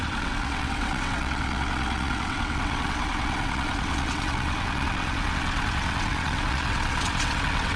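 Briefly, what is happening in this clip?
Farm tractor engine running steadily while pulling a McCormick-Deering grain binder through standing wheat, growing louder as it draws near, with the binder's working clatter mixed in.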